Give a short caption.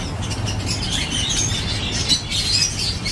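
Many caged songbirds chirping and twittering at once, a dense mix of overlapping high calls, over a steady low hum.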